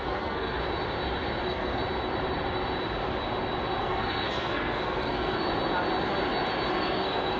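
Boeing 747-400 freighter's jet engines running at taxi power: a steady jet rumble with a constant high whine over it.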